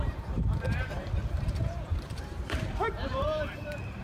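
Scattered voices of players and spectators calling out around a baseball field, with one sharp pop about two-thirds of the way through.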